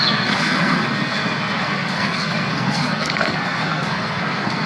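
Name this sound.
outdoor ambience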